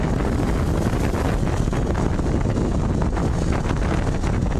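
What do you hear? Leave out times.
Steady wind rush buffeting the microphone of a camera mounted on a motorcycle riding at speed along an open road, with a constant low rumble underneath.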